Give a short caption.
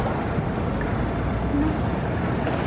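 City street noise.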